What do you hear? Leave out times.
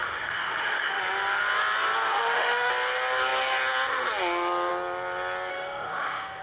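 Peugeot 106 N2 rally car's four-cylinder engine at full throttle.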